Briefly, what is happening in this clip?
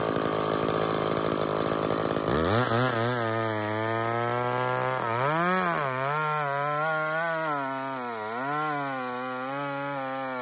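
Old McCulloch chainsaw cutting through a big log, its engine pitch rising and falling as it works in the cut.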